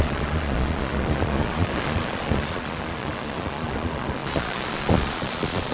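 Rough Lake Superior surf breaking and washing over a rocky shoreline, with strong wind buffeting the microphone. A louder wash of breaking surf builds near the end.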